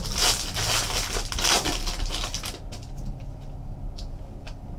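Foil wrapper of a hockey card pack crinkling and tearing as it is opened, loudest about one and a half seconds in. The crinkling stops about three seconds in, leaving a few faint ticks.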